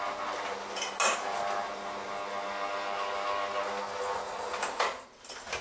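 Handheld electric mixer running steadily with its beaters in a stainless-steel bowl, with one sharp knock of metal on the bowl about half a second in. The motor cuts off about four and a half seconds in, followed by a few knocks and clatters against the bowl.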